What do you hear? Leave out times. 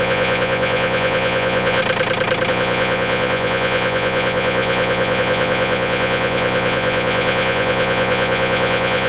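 Compact tractor's diesel engine running, its pitch shifting a couple of times in the first part.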